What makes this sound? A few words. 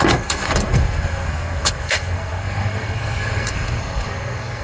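car door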